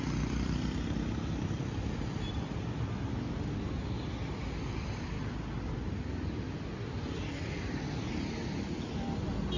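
Steady low rumble of road noise from a vehicle moving through city traffic.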